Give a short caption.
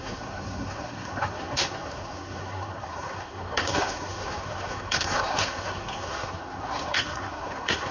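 A metal spoon and bowl clinking against a metal cooking pot as boiled pasta is tipped in and stirred: about seven sharp, irregular clinks over a low steady hum, with soft moist shuffling of the pasta.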